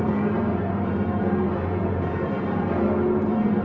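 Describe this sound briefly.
The ten swinging bronze bells of Notre-Dame de Paris ringing together in full plenum, heard close up from inside the belfry. Their strikes overlap in a dense, continuous peal, with the deep steady tone of the great bourdons Emmanuel (F♯2) and Marie (G♯2) underneath.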